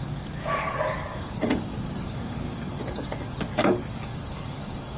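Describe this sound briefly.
Clicks and clinks of a Phillips screwdriver working the cowl screws out by hand, with two sharp clicks louder than the rest and a few softer ticks between them.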